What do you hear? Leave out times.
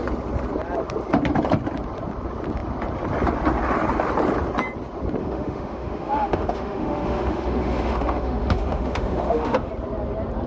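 Block ice being broken up with a long-handled metal blade on a boat's deck: sharp, irregular strikes of metal into ice, with chunks knocking about, over the steady low hum of the boat's running engine.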